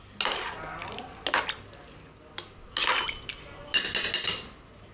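Metal spoon clinking and scraping against the metal inner pot of a rice cooker while stirring chicken gizzards in adobo liquid. Separate clinks come every second or so, with a quick run of them near the end.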